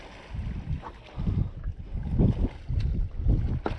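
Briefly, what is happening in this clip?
A stand-up paddleboard paddle dipping and splashing in lake water.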